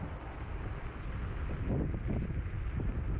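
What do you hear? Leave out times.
Wind buffeting the microphone over steady road rumble while riding an electric scooter, with occasional short thumps.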